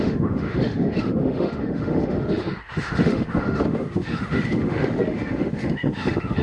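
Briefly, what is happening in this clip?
A large flock of snow geese calling overhead: a dense chorus of many overlapping high yelping honks.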